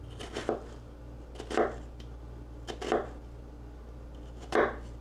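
Chef's knife cutting down through a red onion half, the blade tapping the cutting board at the end of each stroke: several cuts, three of them louder, about a second and a half apart.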